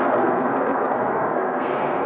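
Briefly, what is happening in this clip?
Jet engines of a formation of aerobatic jets, heard from the ground as a steady noise while the formation climbs vertically and breaks apart.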